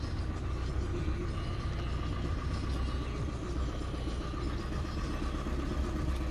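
Car engine and road noise: a steady low rumble with a faint steady whine above it.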